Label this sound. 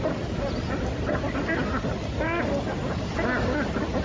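duck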